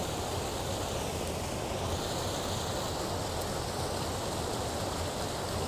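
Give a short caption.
Steady rush of creek water pouring over a low concrete dam spillway.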